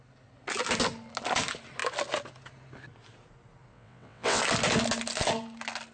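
Plastic toys cracking and breaking under a car tyre: a plastic vuvuzela, then a plastic toy chainsaw. There are two spells of crunching and snapping, one starting about half a second in and a louder, denser one about two thirds of the way through.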